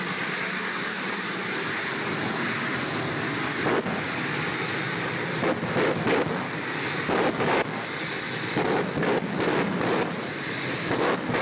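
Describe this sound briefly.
General Electric J85 turbojet of a jet dragster running loudly.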